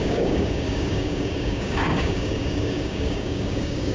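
Steady rumble and hum inside an SMRT C751B train carriage with its doors shut, with a faint knock near the start and a sharper thump about two seconds in.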